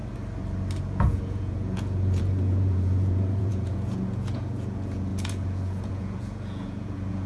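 Small screwdriver backing screws out of a laptop screen's mounting corners: light clicks and scrapes of metal on metal, with a sharper click about a second in and another past the halfway point, over a steady low hum.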